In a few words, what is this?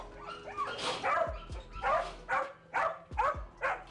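dog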